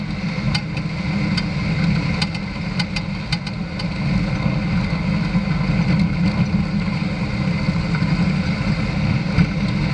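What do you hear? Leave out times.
A vehicle driving along a gravel dirt road: a steady engine drone with road rumble, and scattered sharp ticks and rattles.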